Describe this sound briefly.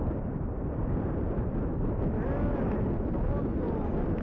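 Wind buffeting an action camera's microphone.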